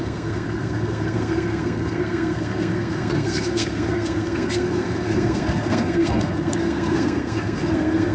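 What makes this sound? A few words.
truck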